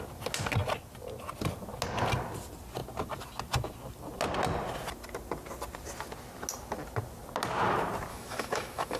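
Plastic retaining clips of a Ford Bronco rear door trim panel popping loose as the panel is pulled off the door: a series of sharp pops spread out one after another, with plastic rubbing and rustling between them.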